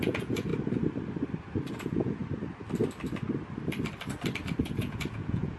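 Rymek typewriter-style mechanical keyboard being typed on: quick runs of clicking keystrokes broken by short pauses, over a low rumbling noise.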